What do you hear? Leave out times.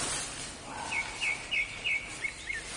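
Eiger Recline pop-up beach shelter springing open as it is released, a sudden loud whoosh of its fabric.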